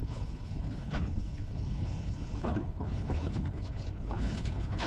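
A steady low rumble runs under a few short, separate noises of someone eating instant noodles and stirring them with chopsticks in the plastic bowl.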